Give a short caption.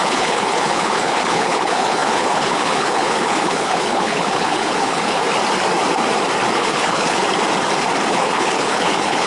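Steady, even rush of running water that does not change.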